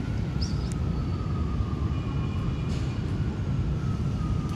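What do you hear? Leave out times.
An emergency vehicle's siren wailing.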